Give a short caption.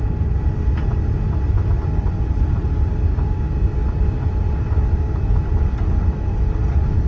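Airbus A380 takeoff heard from inside the cabin: a loud, steady, deep rumble of the Rolls-Royce Trent 900 engines at takeoff thrust as the jet rolls down the runway and lifts off.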